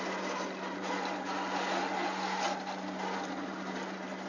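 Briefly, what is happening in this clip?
Electric rubber-sheet roller machine running with a steady hum as its rollers press slabs of coagulated latex into thin sheets.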